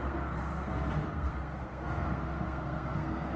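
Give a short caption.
Diesel engine of a wheel loader running steadily as the machine drives and turns, a continuous low engine hum with no breaks.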